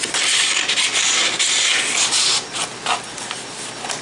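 Paper and cardstock rustling and sliding as cards are handled and a page of a scrapbook mini album is turned. The rustle fills the first two and a half seconds, then dies down to faint.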